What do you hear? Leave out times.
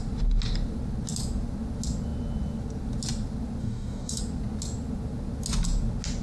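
Irregular clicks of a computer mouse and keyboard.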